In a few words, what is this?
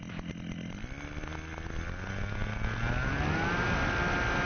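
brush cutter engine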